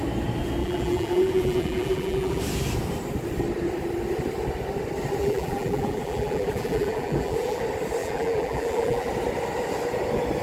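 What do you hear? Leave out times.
Electric commuter train pulling out of the station.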